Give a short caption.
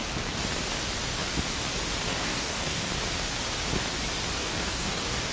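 Steady hiss of an old film soundtrack, with a few faint clicks.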